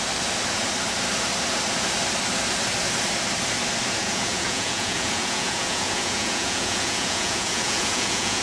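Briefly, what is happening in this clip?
High Force, a large waterfall on the River Tees, giving a steady, unbroken rush of falling water.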